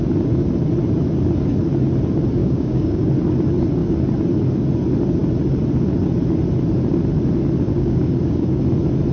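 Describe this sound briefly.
Cabin noise of a Boeing 737-700 in flight: a steady, deep rush from its CFM56-7B jet engines and the air streaming past the fuselage, heard from a passenger seat.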